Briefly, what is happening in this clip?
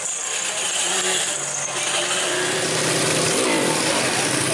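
Modified 120cc four-stroke drag motorcycles.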